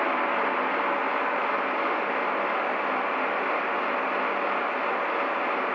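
Steady road-traffic noise from a city street, easing slightly over the first couple of seconds as a minibus taxi drives away.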